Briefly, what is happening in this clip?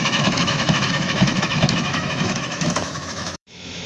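Live-steam model tank locomotive on a ridden garden railway pulling away.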